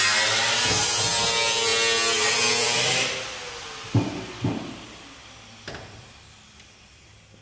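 Angle grinder cutting through car floor sheet metal, its motor pitch sagging slightly under load. About two and a half seconds in it is released and the disc spins down with a falling whine, with a few light knocks as it winds down.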